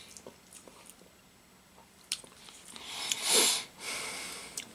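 Mouth sounds of a person tasting a spoonful of soft vegetable caviar: small lip smacks and clicks, then a loud breath about three and a half seconds in, followed by a softer one.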